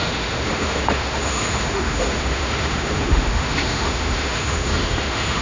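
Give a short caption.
Outdoor ambience.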